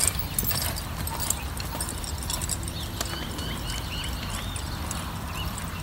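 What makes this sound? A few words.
horse hooves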